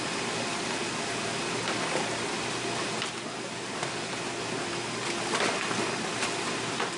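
Steady rush of moving water in a sea-turtle tank, with a few short splashes as a feeding loggerhead sea turtle thrashes at the surface by the tank wall.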